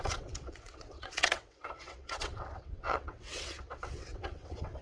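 Scattered light knocks and clicks of things being handled, with one sharper knock about one and a half seconds in, over wind rumbling on the microphone.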